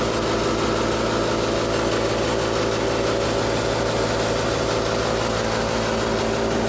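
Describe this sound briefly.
Electric posho mill running steadily as it grinds maize into flour, with a constant motor hum under a loud, even grinding noise.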